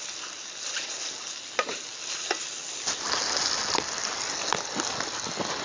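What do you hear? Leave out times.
Food frying in a small pan over a wood fire: a steady sizzle, with a few sharp clicks.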